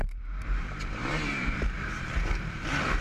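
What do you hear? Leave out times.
Dirt bike engines revving up and down, several at once, picked up close by a rider's helmet camera on a supercross track.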